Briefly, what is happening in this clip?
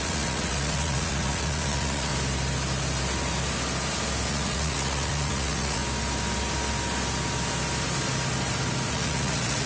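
Twin inboard engines of a Tiara 3500 Express motor yacht running steadily at a 23-knot cruise, a constant low drone under the rush of wind and water along the hull.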